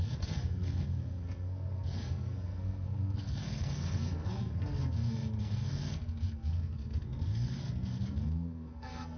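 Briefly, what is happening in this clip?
Demolition derby car's engine running hard, its revs rising and falling again and again as it drives.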